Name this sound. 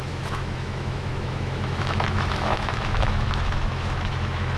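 truck engine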